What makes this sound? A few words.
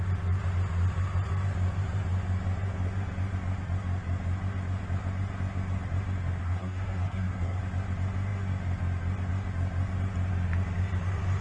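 motorcycle engine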